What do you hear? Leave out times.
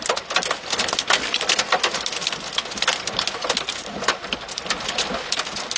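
Heavy rain pelting down, a dense, steady patter of sharp drop hits close to the microphone.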